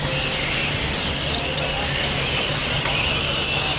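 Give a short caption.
Electric 1/10-scale M-chassis RC cars on 21.5-turn brushless motors, their motors and gears whining as they run the circuit, the high whine swelling and fading as cars accelerate, brake and pass. A steady low hum lies underneath.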